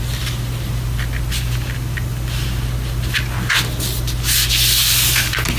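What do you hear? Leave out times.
Card stock pieces being handled and pressed together on a tabletop.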